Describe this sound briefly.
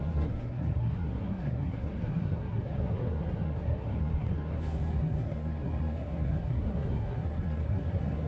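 Inside a Scania L94UB Lahti Scala city bus cruising at steady speed: a loud, even drone from the engine and driveline, with road and tyre noise.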